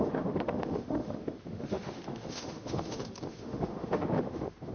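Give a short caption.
Wind buffeting the microphone of a camera mounted on a semi-crawler tractor, in loud surging gusts with crackle, over the tractor and its rear-mounted levee-coating machine working the soil.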